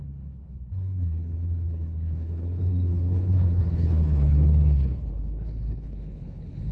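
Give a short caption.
Ford Bronco's engine running under load as it drives through deep sand, its pitch rising and falling several times as the throttle is worked.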